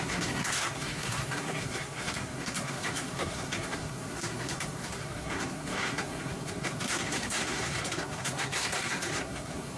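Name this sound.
room tone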